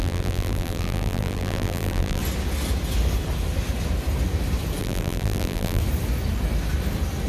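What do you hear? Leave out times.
Norfolk Southern manifest freight train rolling past, a loud steady low rumble with wheels clicking over rail joints.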